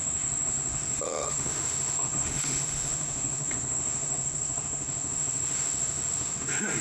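Insects shrilling steadily in the waterside vegetation, one continuous high-pitched tone, with a brief louder sound near the end.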